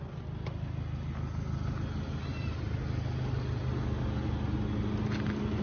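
Passenger van's engine and road noise heard from inside the cabin while driving, a steady low hum that grows slowly louder, with a couple of faint clicks.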